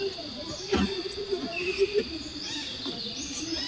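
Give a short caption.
Scale RC crawler's Hobbywing Fusion SE brushless motor and geared drivetrain whining as it crawls, the pitch wavering up and down with the throttle, with scattered sharp clicks and ticks from the tyres and chassis on the trail. Short high chirps sound over it now and then.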